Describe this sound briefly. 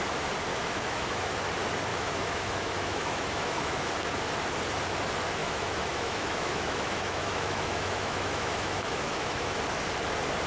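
Steady rushing of a shallow, rocky stream running over stones and riffles.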